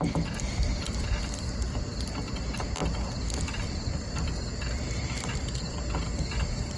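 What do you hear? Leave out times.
Fingernail picking and peeling small bits of vinyl stencil off a car's glass window: a few sharp clicks and ticks scattered through, over faint steady background noise.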